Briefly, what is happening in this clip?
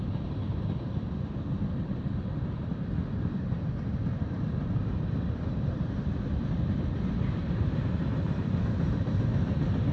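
Freight cars of Norfolk Southern train 62V rolling past at a steady speed. Their steel wheels keep up a steady rumble on the rails.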